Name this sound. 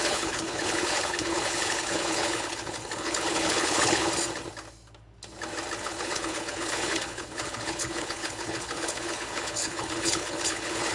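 sewing machine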